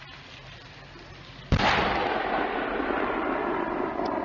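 A tank's main gun fires once about one and a half seconds in: a sudden very loud blast followed by a long rolling echo that slowly dies away. A second blast starts right at the end.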